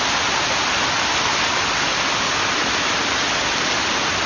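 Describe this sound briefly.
Small waterfall cascading over rocks into a stream: a steady rush of falling and splashing water.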